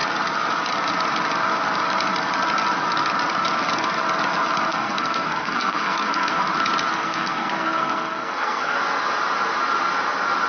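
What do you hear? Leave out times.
HO-scale model freight cars rolling past on metal track, their wheels clicking over the rail joints, over a steady whining hum from the train.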